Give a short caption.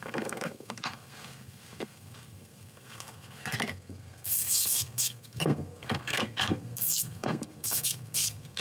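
Vintage steel socket-set parts, a ratchet, handle and sockets, being scrubbed and worked in a foam-covered tray.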